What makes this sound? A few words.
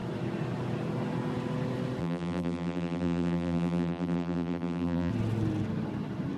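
car engine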